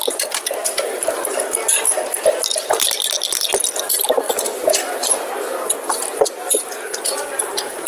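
Backgammon dice clicking and clattering: a dense rattle of hard plastic clicks, then a few sharp single clicks near the end as the dice are rolled onto the board.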